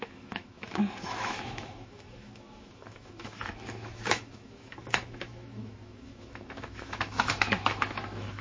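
Protective plastic cover sheet of a diamond painting canvas being peeled back and handled: faint crinkling with scattered sharp crackles, bunched together near the end.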